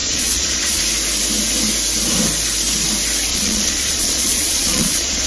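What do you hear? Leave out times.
Kitchen faucet running into the sink while a spatula is washed by hand.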